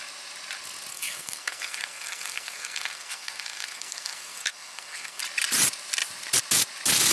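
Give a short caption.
Soft-bristle brush scrubbing fabric seat upholstery in a few short bursts.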